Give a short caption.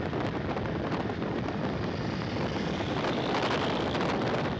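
Loud wind rushing over a phone's microphone at the open window of a moving car, mixed with tyre and road noise.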